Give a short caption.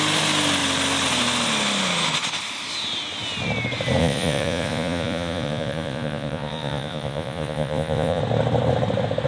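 Turbocharged Case IH light super stock pulling tractor at full throttle, dragging a weight-transfer sled.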